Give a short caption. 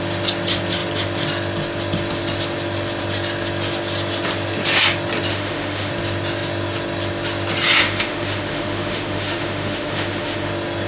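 A small pad rubbed across a sheet of card.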